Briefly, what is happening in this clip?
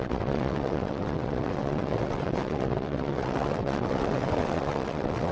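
Wind buffeting the microphone: a steady, even rush with no separate events.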